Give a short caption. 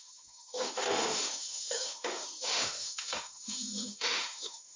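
Metal spoon scraping and clinking against a steel kadhai in irregular strokes, stirring a poha tempering of spices frying in oil.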